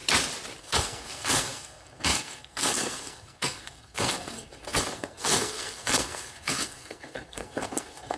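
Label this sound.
machete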